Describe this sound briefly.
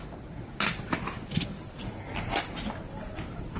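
Plastic CD jewel cases being handled: scattered clicks and light knocks.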